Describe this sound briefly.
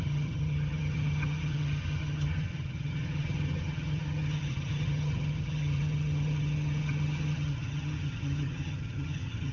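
Sidecar motorcycle's engine running steadily while riding along an open road.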